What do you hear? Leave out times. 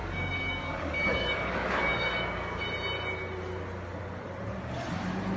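Wooden tongue depressor drying and polishing drum machines running.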